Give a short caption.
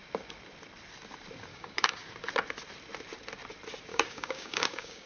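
A paper bag of icing sugar crinkling and rustling as it is tipped and shaken over a metal mixing bowl.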